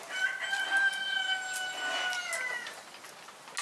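A rooster crows once, one long call of about two and a half seconds that drops slightly at its end. Near the end there is a sharp click from hazelnuts being shelled by hand.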